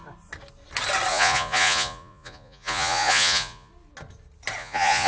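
Cordless impact wrench running lug nuts onto a wheel in three short bursts, each with a motor whine and a hammering rattle, moving from nut to nut.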